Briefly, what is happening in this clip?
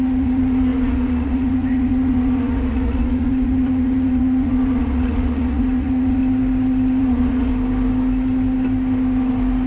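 Maize silage harvester running steadily while cutting standing maize, heard from the operator's seat: a steady machine drone with a strong constant hum.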